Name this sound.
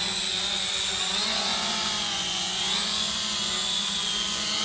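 drone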